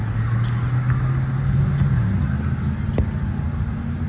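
A single sharp smack about three seconds in, a volleyball being hit, over a steady low motor hum from an unseen engine whose pitch drops slightly a little past halfway, with faint distant voices.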